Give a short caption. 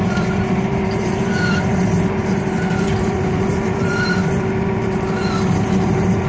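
Skid loader engine running steadily as the machine drives up a gravel driveway, heard from inside the cab, with an even drone and a steady hum.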